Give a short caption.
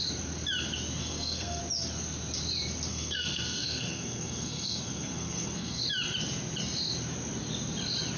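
Costa Rican rainforest ambience: a steady high-pitched insect drone.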